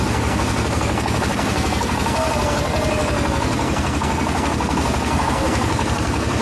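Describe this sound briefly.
Paddy threshing machine running steadily, its beater drum driven by belts from a small single-cylinder diesel engine with a fast, even pounding beat, as rice stalks are fed in and threshed.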